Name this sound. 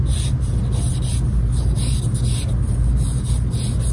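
drawing on paper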